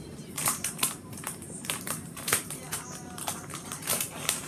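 Plastic candy-kit packet crinkling and crackling in many quick, sharp rustles as hands work it open.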